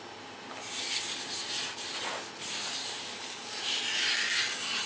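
Soft rubbing and scraping of fingers and a small hand tool working masking tape down along a model airplane's painted wing, in uneven strokes with brief pauses.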